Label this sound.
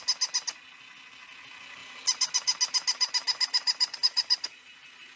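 toy dog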